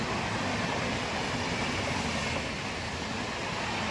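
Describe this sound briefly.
Passenger train coaches running past close by at speed, a steady rush of wheels on the rails and the noise of the moving coaches.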